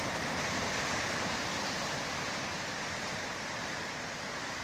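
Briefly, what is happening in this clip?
Rough sea surf washing and breaking over rocks at the foot of a cliff.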